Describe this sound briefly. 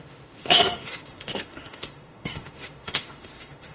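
Small modelling tools and pieces of card being handled and put down on a cutting mat: scattered light clicks, taps and scrapes.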